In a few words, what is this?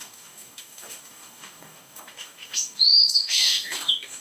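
finch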